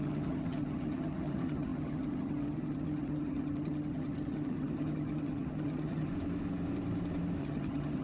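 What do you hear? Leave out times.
Car cruising at a steady speed, heard from inside the cabin: an even low drone of engine and tyre noise that holds two steady low notes.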